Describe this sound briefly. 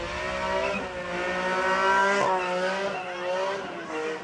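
BMW M3 drifting with its rear tyres spinning: the engine revs rise and fall with the throttle while the tyres squeal.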